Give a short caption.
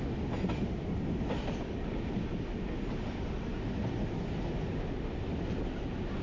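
Passenger train running at speed: a steady rumble of the coaches' wheels on the rails.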